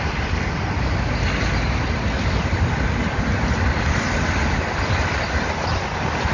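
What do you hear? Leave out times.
Wind buffeting the microphone outdoors: a steady low rumble with no clear breaks or knocks.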